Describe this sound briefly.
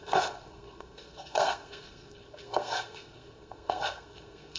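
Kitchen knife chopping a raw potato into small cubes on a plastic cutting board: a sharp knock each time the blade cuts through and hits the board, about eight slow, uneven chops, some in quick pairs.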